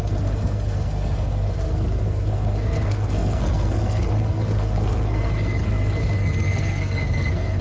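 Maruti Gypsy jeep's engine running steadily as it drives down a narrow, steep lane, a low hum throughout. A thin, steady high tone joins about five seconds in.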